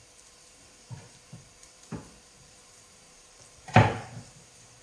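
Wooden cutting board being knocked while food is cut and handled on it: a few soft knocks, then a louder, sharper wooden knock about four seconds in.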